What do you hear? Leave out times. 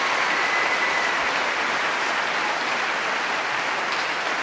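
Large concert-hall audience applauding, the clapping slowly dying down.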